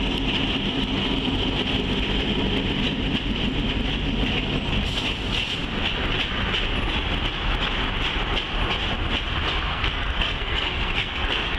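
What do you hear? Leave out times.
A cut of railway tank cars and covered hoppers rolling slowly past behind a yard switcher, a steady rumble with the wheels clicking over rail joints.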